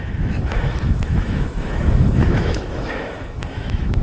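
Labeda inline skate wheels rolling over concrete pavement: a steady low rumble with a few sharp ticks scattered through it.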